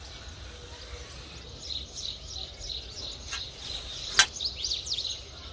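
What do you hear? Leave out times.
Small birds chirping off and on, with a few sharp clicks scattered through, over a steady low rumble.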